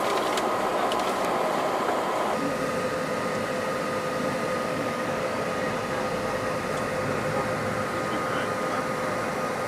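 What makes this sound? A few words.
vehicle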